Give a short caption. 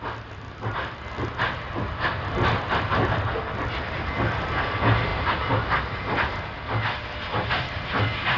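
Illinois Central 4-8-2 Mountain-type steam locomotive working steam as it pulls out of the yard.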